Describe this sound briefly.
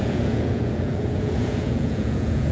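Motorcycle engine running while riding, a steady low hum that swells a little now and then, over road and wind noise.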